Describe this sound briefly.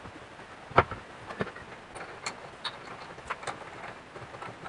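Machined aluminium parts and hand tools handled on a workbench during assembly of an engine cradle mount: scattered light clicks, taps and metal-on-metal knocks.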